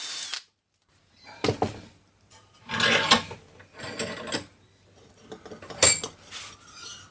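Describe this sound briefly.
Cordless drill boring through a small aluminium nipple welded onto an aluminium intercooler charge pipe.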